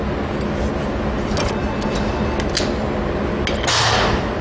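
Locking C-clamp being fitted onto two pieces of steel angle held as a T-joint. A couple of small metal clicks come first, then a short, louder rattle of metal handling as the clamp goes on, just before four seconds in, over a steady low hum.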